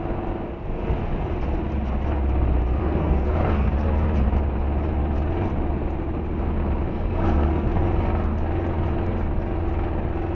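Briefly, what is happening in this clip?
Air-cooled Volkswagen flat-four of a Class 5-1600 off-road race car running under load over a rough dirt trail, with scattered knocks and rattles. The engine is running on only three of its four cylinders.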